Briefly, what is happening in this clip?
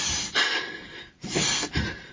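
Scattered knocks and clicks of things being handled in a kitchen, with a refrigerator door opened.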